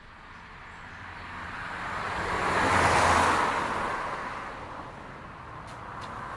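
A car driving past outside: tyre and engine noise swells to a peak about three seconds in and fades away, and another vehicle's noise begins to rise near the end.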